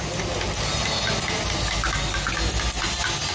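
Eggs being beaten in a bowl with a spoon: quick, irregular clicks of the spoon against the bowl.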